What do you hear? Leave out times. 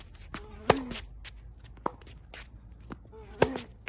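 Tennis rally on a hard court.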